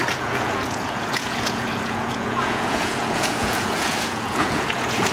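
Swimming-pool water splashing and sloshing as a child wades and paddles her arms near the pool steps, a steady noisy wash with scattered small splashes.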